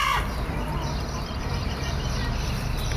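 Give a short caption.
A rooster crowing in the background.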